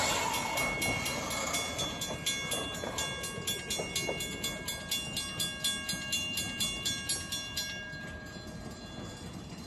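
Narrow-gauge railway carriages rolling past on the rails, loudest at first and fading as the train moves away. Over this a level-crossing bell rings with rapid, even strikes and stops about seven and a half seconds in.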